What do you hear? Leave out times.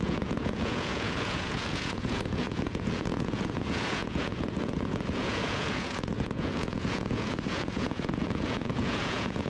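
Professional fireworks display.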